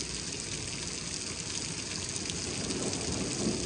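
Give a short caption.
Heavy rain pouring steadily, with thunder rolling through it.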